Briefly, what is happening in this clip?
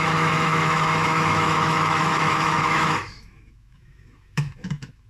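Bamix hand-held stick blender running steadily while blending a smoothie in a glass jug.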